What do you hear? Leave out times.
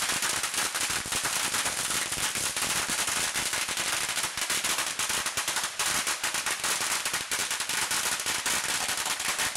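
A row of consumer firework fountains burning together: a loud, continuous hissing spray of sparks with dense crackling throughout.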